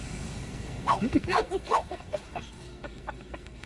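A person's voice in a quick run of short, high-pitched bursts about a second in, trailing off into smaller ones, over a steady low background hum.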